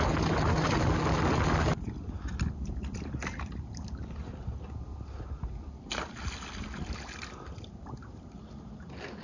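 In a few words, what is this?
boat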